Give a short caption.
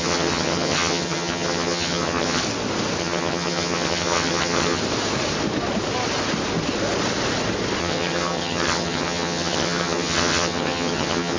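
Steady wind noise on the microphone over the rush of sea water.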